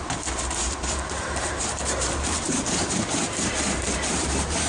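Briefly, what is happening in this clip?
Paintbrush scrubbing and dabbing polyfiller paste onto a plaster-cloth (Modroc) hillside.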